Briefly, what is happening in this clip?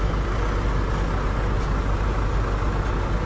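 Bizon Z056 combine harvester running steadily: a constant engine drone with a strong low rumble and machinery noise, unchanging in level.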